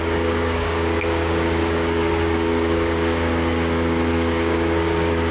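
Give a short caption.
Steady electrical or machine hum: a low drone with several fixed tones above it and a light hiss, unchanging throughout.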